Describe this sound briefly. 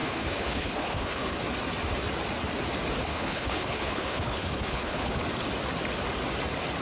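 Steady rushing of flowing water.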